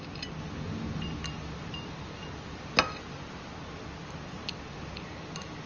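Nuts and dried fruit set one at a time into a ceramic bowl, each landing with a small clink. The clinks are scattered and irregular, and the sharpest comes about halfway through.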